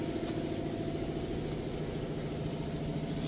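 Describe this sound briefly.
Fish sizzling in a wire grill basket over wood embers, with a steady low hum underneath.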